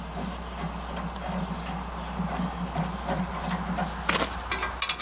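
Steel safety chain and turnbuckle being handled and loosened by hand: light metallic clinks and scrapes, with a couple of sharper clinks near the end, over a steady low hum.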